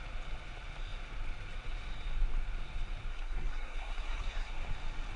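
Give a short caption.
Wind buffeting an action camera's microphone on a moving bicycle, a steady low rumble.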